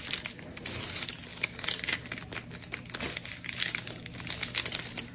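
Trading-card pack wrapper crinkling and tearing in the hands as the pack is opened: a dense run of irregular crackles.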